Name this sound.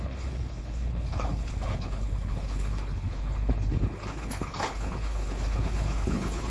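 truck engine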